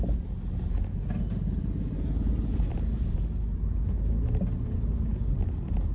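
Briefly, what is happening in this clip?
Car driving along: a steady low rumble of engine and road noise.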